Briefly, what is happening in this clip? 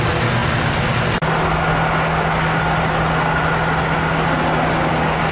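Heavy vehicle engine running steadily: a low hum over a broad rumble.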